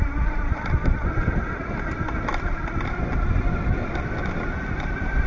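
ENGWE Engine X electric bike ridden at speed: wind buffets the microphone in a heavy, uneven low rumble, with a steady high whine from the electric motor above it.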